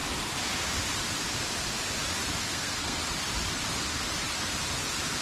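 Waterfall spilling in several strands over a rock ledge into the pool below: a steady, even rush of falling water.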